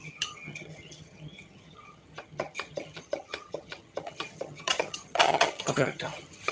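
Light clicks and taps of small parts being handled on the shaft as the stages of a submersible borewell pump are fitted together by hand. The clicks are sparse at first and come thick and fast in the second half.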